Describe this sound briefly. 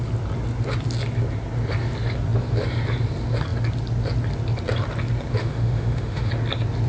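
A person biting and chewing a soft cajun catfish sandwich on cauliflower flatbread, with many small irregular wet mouth clicks. A steady low hum runs underneath.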